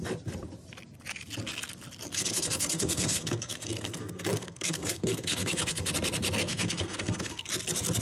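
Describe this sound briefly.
Abrasive pad scrubbing rust off a metal wire fan guard, rough scraping in repeated back-and-forth strokes.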